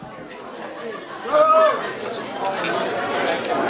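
Audience chatter: many voices murmuring together, growing louder, with one voice briefly rising above the rest about one and a half seconds in.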